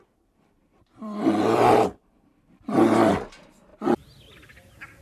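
A big cat roaring: a short call, then two long, loud roars about a second apart and a brief last one. Near the end, faint bird chirps over a low background hiss.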